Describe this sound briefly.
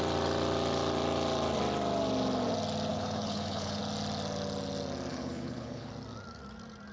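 Racing jet boat's engine running loud and steady at full speed.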